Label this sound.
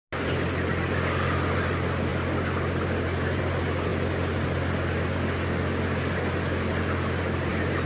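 machine hum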